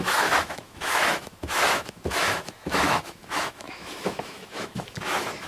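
A hand-held saddle-pad hair-removal brush pressed hard and scraped across a quilted saddle pad in repeated short strokes, a little more than one a second, dragging horse hair out of the fabric.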